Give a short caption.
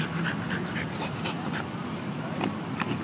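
French bulldog panting hard with its mouth open and tongue out, a long run of quick, short breaths.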